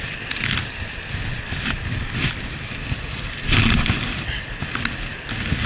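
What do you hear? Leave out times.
Steady low outdoor noise by still water, broken by a few sharp clicks and soft knocks.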